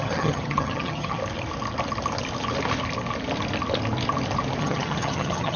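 Steady trickling of water with a few light ticks; a low hum comes in near the end.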